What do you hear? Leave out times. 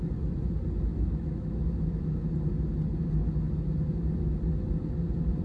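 Airbus A320 turbofan engines at low taxi thrust heard from inside the cabin: a steady, even hum with a low rumble beneath it as the airliner taxis.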